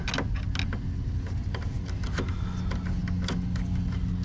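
Small sharp clicks and taps of a screwdriver and wire against the terminals of circuit breakers in an electrical panel, over a steady low drone.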